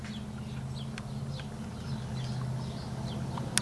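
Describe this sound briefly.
Outdoor ambience.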